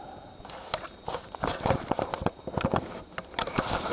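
Irregular sharp clicks and knocks, several a second, over a faint rustling hiss that starts about half a second in: handling noise of work at the van window.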